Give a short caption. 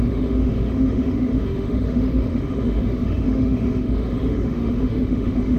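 Steady low hum of a stopped RER B commuter train heard inside its driver's cab.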